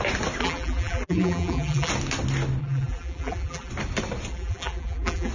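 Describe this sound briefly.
Scattered light clicks and taps of food and utensils being handled during seasoning and marinating, over a low steady hum.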